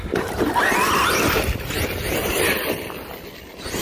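Arrma Outcast 8S BLX brushless RC car accelerating away across grass. The electric motor whines and the tyres rip through the grass, loudest about a second in, then fading as the car drives off.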